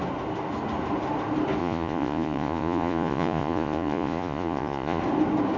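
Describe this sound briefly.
Y1 diesel railcar, rebuilt with Volvo engines and Allison transmissions, running along the line as heard from the driver's cab, with wheels clicking over the rails now and then.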